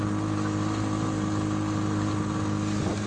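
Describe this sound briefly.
Vehicle engine running steadily while under way, heard from aboard.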